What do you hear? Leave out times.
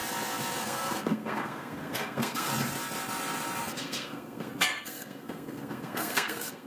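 Aluminium frame parts knocking and clanking as they are handled on a welding table, several separate knocks over a steady machine hum.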